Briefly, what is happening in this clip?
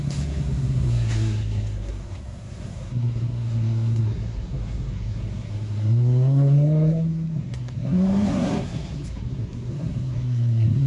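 Car engine heard from inside the cabin, accelerating hard.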